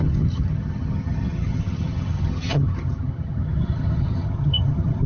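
Power rear window of a 2023 Toyota Tundra moving with a steady electric-motor hum, stopping with a sharp thunk about two and a half seconds in. Later, two short high beeps come from the dashboard touchscreen as it is pressed.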